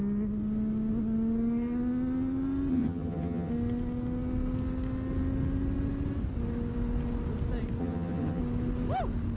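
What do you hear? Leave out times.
Yamaha FZ-09's inline three-cylinder engine on a Black Widow carbon-fibre full exhaust with the baffle out, heard from the rider's seat at speed. The revs fall back early.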